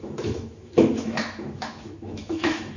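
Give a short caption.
A series of sharp knocks and clicks as the lid and jar of a mixer grinder are handled and fitted into place; the motor is not running.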